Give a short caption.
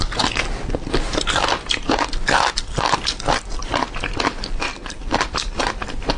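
A person crunching and chewing seasoned chicken bones with crunchy cartilage: many sharp, irregular cracks, close to the microphone.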